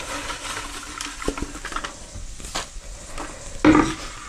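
Hand stirring and rummaging through small message pieces inside a water pitcher: light rattling and scattered clicks, with a sharper knock about four seconds in.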